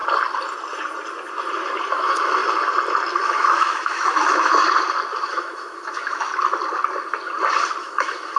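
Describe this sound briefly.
Floodwater rushing and gurgling through a flooded street, a steady noise that swells and fades, thin with no bass.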